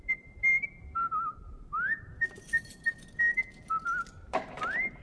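Whistling: a single note slides up and holds high, broken by light clicks, then drops to a lower warbling note. The pattern repeats twice and slides up to the high note again near the end.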